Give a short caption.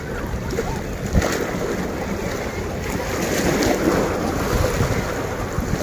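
Wind noise on the microphone over sea waves washing against the shore.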